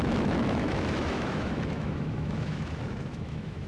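A bomb explosion: a sudden blast that is loudest in the first second and rumbles slowly away, over a low steady drone.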